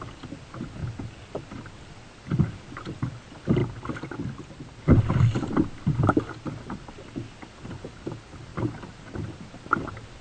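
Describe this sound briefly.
Choppy sea slapping against the hull of a Feel Free Lure 13.5 sit-on-top fishing kayak: irregular low knocks and splashes.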